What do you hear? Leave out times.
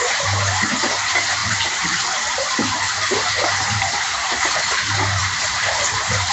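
Wood fire in a stone hearth, its glowing embers crackling faintly with small irregular pops over a steady hiss as fish grills on the coals.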